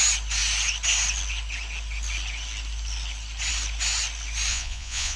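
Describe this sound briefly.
A roosting colony of swiftlets (walet) twittering, the 'suara inap' call used to lure swiftlets to roost and settle in a bird house.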